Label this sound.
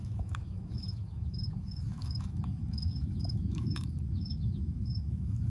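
cricket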